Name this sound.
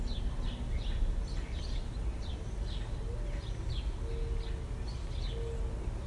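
birds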